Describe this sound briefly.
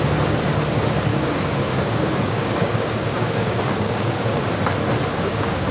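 Steady rushing hiss of water flowing in a small stream.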